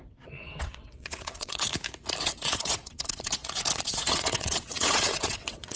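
Foil wrapper of a Stadium Club Chrome trading-card pack being torn open and crinkled by hand: a dense crackle that starts about a second in and keeps on.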